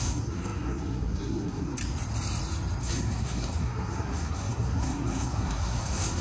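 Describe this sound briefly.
Backyard hens foraging in loose straw, with faint scratching, rustling and occasional soft clucks over a steady low rumble.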